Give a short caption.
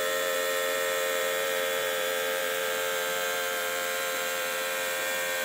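Dome-type kerosene heater burning: a faint, steady humming tone from the lit burner, with a few light ticks.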